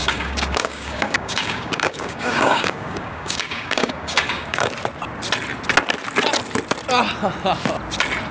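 Skateboard on asphalt during repeated 360 flip attempts: sharp tail pops and the wooden deck and wheels clacking and clattering down, about two or three hits a second. The attempts fail, and the board lands upside down or gets away.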